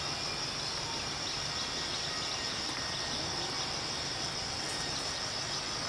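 Insects chirring in a steady, continuous high-pitched drone, which cuts off abruptly near the end and leaves fainter outdoor ambience.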